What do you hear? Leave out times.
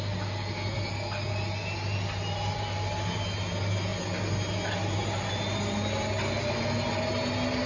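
Zanussi IZ front-loading washing machine running a service-mode spin.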